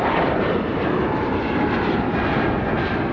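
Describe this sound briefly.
Airbus A220-300 jet at takeoff power as it lifts off and climbs out, its Pratt & Whitney PW1500G geared turbofans heard.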